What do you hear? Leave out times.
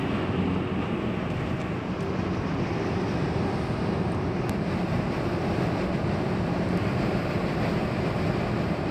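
Steady road and tyre noise with engine hum of a car at motorway speed, heard from inside the cabin.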